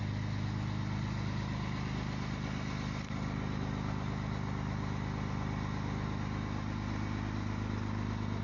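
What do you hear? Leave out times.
Scania 113 truck's 11-litre straight-six diesel idling steadily.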